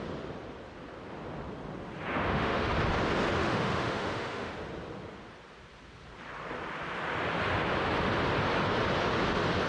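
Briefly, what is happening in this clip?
Ocean waves breaking and washing up the shore.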